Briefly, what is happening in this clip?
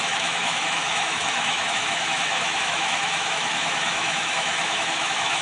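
Sawmill saw running steadily.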